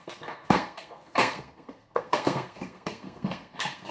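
Cardboard advent calendar box being handled and its door torn open: a run of irregular crinkling and tearing noises, the loudest about two-thirds of a second and one and a half seconds in.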